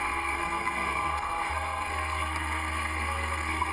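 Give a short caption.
Motorcycle engine running with wind noise, heard from a camera mounted on the bike while riding.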